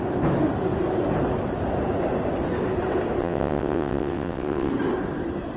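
CSX autorack freight cars rolling past at speed: a steady rumble and clatter of steel wheels on rail with a few sharp clicks, fading over the last second or so.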